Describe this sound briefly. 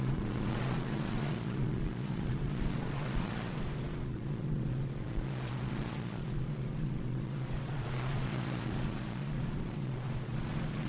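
Fishing boat's diesel engine running steadily under way, a constant low drone.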